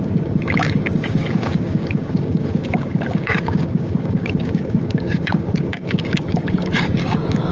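A small engine running steadily in the background with a fast, even pulse. Over it come water splashing and sharp scraping clicks as a knife blade works a lump in shallow water.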